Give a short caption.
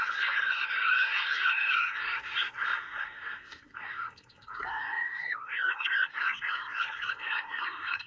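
A large flock of birds honking and calling all at once, a dense chorus with a few brief lulls.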